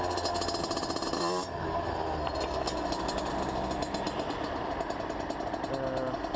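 Derbi DRD 50cc two-stroke engine with a Malossi MHR replica exhaust, running under light throttle at low road speed. The revs drop briefly just before one and a half seconds in, then pick up again.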